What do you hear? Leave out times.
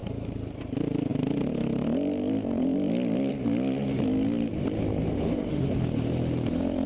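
Motocross bike engine heard from on board, revving up and falling off again and again as it is ridden around a dirt track.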